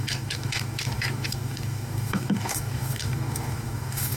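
Small metal clicks and taps of stainless steel rebuildable tank atomizer parts and a precision screwdriver being handled: a quick run of clicks in the first second and a half, then a few scattered ones, over a faint low hum.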